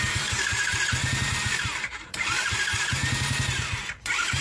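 49cc Chinese kids' ATV engine turning over on its electric starter and starting up, now that the new starter solenoid engages. It makes a fast pulsing with a gliding whine above it. The sound breaks off abruptly about two seconds in and again near the end, then resumes.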